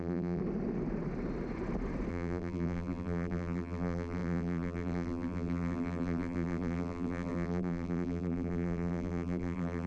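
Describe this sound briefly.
Motorcycle cruising along a road: its engine runs steadily under a constant rush of wind and road noise. No sudden events stand out.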